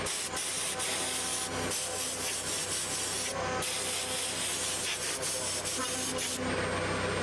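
Compressed-air blow gun hissing in bursts with short breaks, over the steady hum and whine of a CNC router milling steel; the air stops about six and a half seconds in, leaving the machine running on its own.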